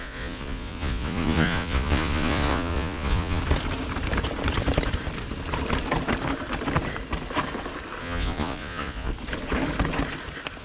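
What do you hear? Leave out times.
Mountain bike ridden fast down a dirt forest trail: tyres rushing and crunching over loose soil and stones, with frequent rattles and knocks from the bike over the bumps.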